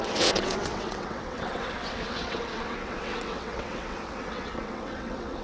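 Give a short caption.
Honeybees buzzing steadily in an opened nucleus hive, a low even hum.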